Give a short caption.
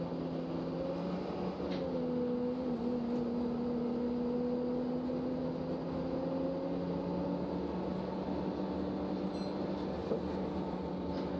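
Optare Solo bus engine and driveline running, heard from inside the passenger saloon, with a steady whining tone.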